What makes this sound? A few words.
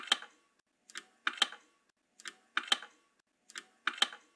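clicking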